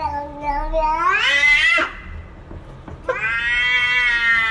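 A tabby-and-white cat meowing in long, drawn-out, almost word-like calls, an 'oh' and a 'why'. The first rises in pitch and breaks off about two seconds in. The second, long and held steady, starts a bit over a second later.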